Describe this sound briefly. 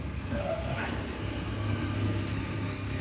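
Steady low rumble of road traffic.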